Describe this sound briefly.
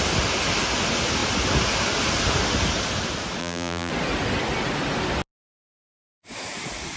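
Marmala Waterfalls plunging onto boulders close by: a steady rush of falling water.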